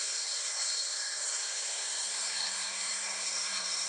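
Old Black and Decker valve-grinding machine's wheel-head electric motor running after being switched on. It comes up to speed in the first second or so, then runs steadily with a high whine. The bearing is one the owner calls tight but noisy.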